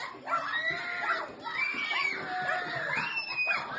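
Children screaming, several high voices at once in rising and falling shrieks.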